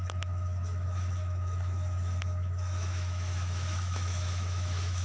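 A ship's diesel machinery running steadily, a deep even hum with a faint higher whine on top.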